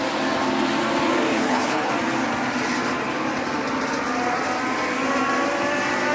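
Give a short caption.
A pack of Legends race cars racing past, their Yamaha 1200 cc motorcycle engines running hard as several overlapping engine notes rise and fall.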